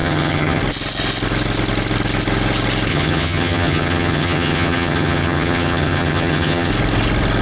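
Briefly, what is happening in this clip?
Brush fire truck's engine running steadily under load, driving the fire pump, with the dense hiss of water jetting from the bumper-mounted monitor and ground-sweep nozzles.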